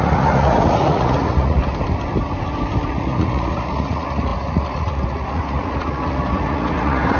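Steady rush of wind and road noise while riding an electric bike uphill, with a faint hum running under it.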